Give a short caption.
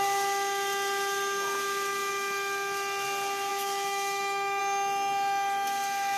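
CNC stone engraving machine's spindle motor running at a steady high speed, a constant whine held at one pitch with a string of overtones above it.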